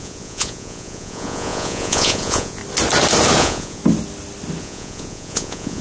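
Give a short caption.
Masking tape being handled and pulled off its roll.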